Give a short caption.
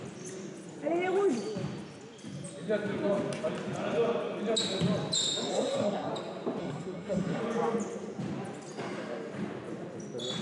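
Basketball bounced on a sports hall floor, with sneaker squeaks and echoing voices during a free-throw stoppage.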